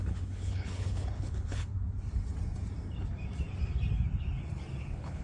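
Steady low outdoor background rumble with a few faint clicks early on and faint bird chirps about three seconds in.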